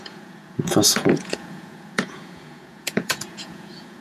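Sharp, separate clicks from computer keys and mouse being worked: a short burst of clicking about a second in, then single clicks spaced out over the next two seconds.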